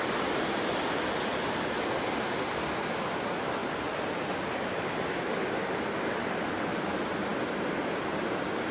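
Creek in high flow, rushing steadily over a small weir and rocky cascades.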